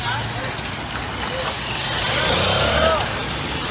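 Road traffic running with a steady low engine rumble, swelling about two seconds in, with indistinct voices in the background.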